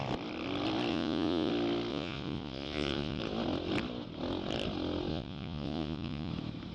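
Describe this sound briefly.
Dirt bike engine under riding load, its pitch rising and falling as the throttle opens and closes through the turns, with rushing noise over it.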